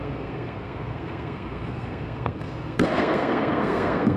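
A baseball smacking into a catcher's mitt about three seconds in: one sharp, loud pop that echoes around the gym. A second sharp knock follows a little over a second later as the catcher pops up and throws.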